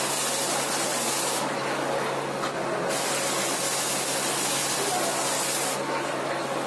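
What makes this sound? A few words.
pneumatic machine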